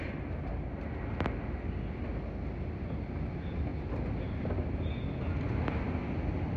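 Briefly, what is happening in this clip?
Steady low rumble and hiss of moving escalators and the airport hall's background noise.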